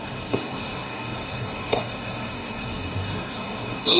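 A few faint computer mouse clicks, spaced out: one at the start, one about half a second later, one about two seconds in. Near the end comes a louder, brief rustling noise.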